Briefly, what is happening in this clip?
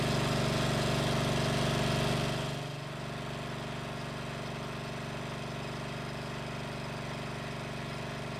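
A small engine running steadily at constant speed, a continuous even hum.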